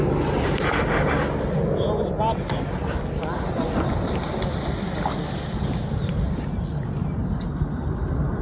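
Wind rumbling on the microphone, with faint distant talk and a couple of sharp clicks about one and three seconds in.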